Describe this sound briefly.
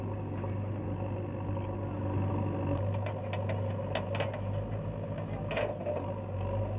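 Diesel engine of a backhoe loader running steadily while its arm digs into an earthen embankment, with a few sharp clanks from the bucket and arm.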